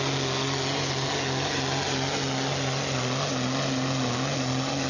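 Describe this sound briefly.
Engine of an International pulling tractor running hard and steady under full load as it drags the sled down the track. It keeps a constant pitch with slight wavers.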